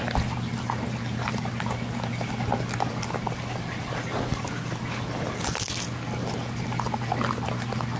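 A dog chewing a rawhide bone: faint, irregular gnawing clicks and crunches, with one louder click about five and a half seconds in.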